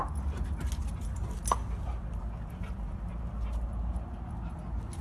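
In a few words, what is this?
dog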